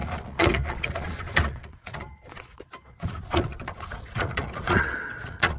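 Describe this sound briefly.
2002 Chevy Avalanche plastic dash bezel being handled and pressed into place around the radio, with irregular clicks, taps and light knocks of trim.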